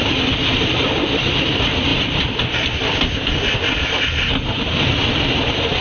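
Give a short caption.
Steam locomotive under way, heard from inside its cab: a loud, steady running noise with a few sharp clicks.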